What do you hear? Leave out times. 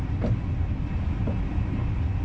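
Intercity passenger train running along the line, heard from inside the driver's cab: a steady low rumble with scattered sharp clicks.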